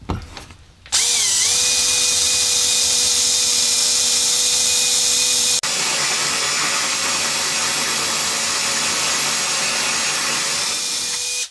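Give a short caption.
A cordless drill spins up with a short dip in pitch and runs steadily with a whine, cutting a hole with a hole-cutting bit into the 3/4 inch plywood bottom of a cabinet.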